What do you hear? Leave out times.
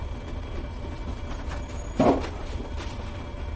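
Knocks and bumps from handling something on a wall.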